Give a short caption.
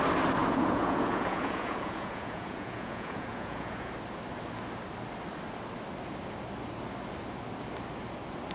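A vehicle passing by unseen.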